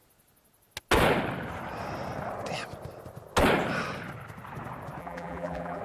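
Two rifle shots about two and a half seconds apart, each followed by a long fading echo, with a short click just before the first.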